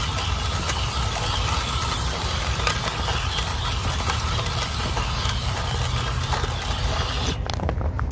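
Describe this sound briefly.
Hobby Plus CR-18 RC crawler driving on a dirt trail: a steady motor and gear whine over a hiss, with scattered ticks and clicks.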